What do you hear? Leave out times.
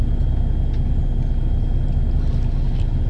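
A fishing boat's engine running steadily, a low, even drone with no change in speed.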